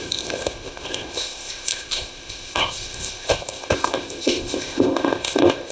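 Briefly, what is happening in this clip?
A person biting and chewing a crumbly brown mixture close to the microphone: crisp crunches and wet chewing clicks.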